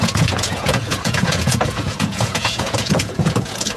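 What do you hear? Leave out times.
Irregular knocks and clatter on a boat.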